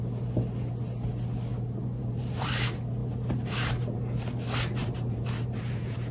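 Fabric strips rustling and swishing as they are pulled through the knots of a rag rug, with several soft swishes about two and a half to four and a half seconds in, over a faint steady low hum.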